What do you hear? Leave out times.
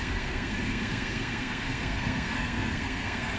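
Steady rumble of a railway passenger coach rolling along the track, heard from its rear end, with a few sharp clicks and knocks from the wheels and running gear.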